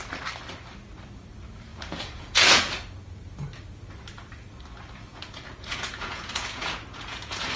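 A clear plastic zip-top bag being handled: crinkling and rustling, with one louder crinkle about two and a half seconds in and more crinkling near the end as the raw flank steak goes into it.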